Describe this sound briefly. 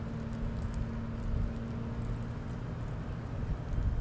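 Tractor engine running steadily to drive the hydraulics as a 12 m vertical slurry dribble bar's booms unfold to working width.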